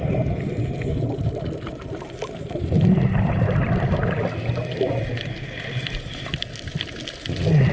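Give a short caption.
Scuba diver breathing through a regulator, heard with the camera underwater: a hissing inhalation.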